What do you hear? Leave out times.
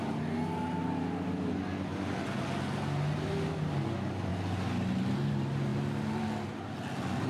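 Several demolition-derby vans' engines running hard and revving, their pitch stepping up and down as the drivers accelerate and back off.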